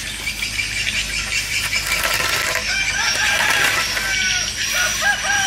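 A spade chopping and scraping into grassy soil a few times, about halfway through. Faint insect trilling runs steadily underneath, and a bird calls several times in the second half.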